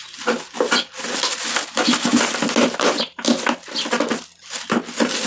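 A plastic bag rustling and crinkling as a plastic dustpan digs into it and scoops out powdered lime, with a couple of sharper scrapes near the middle.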